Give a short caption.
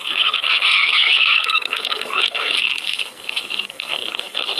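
Sound picked up inside a towed underwater camera's waterproof housing: a muffled, steady rush of water past the camera.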